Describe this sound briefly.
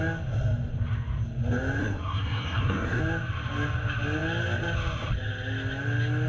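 BMW E36 328i drift car's straight-six engine revving up and down again and again while the rear tyres squeal in a continuous slide, heard from inside the stripped cabin. The tyre squeal breaks off briefly a few times between slides.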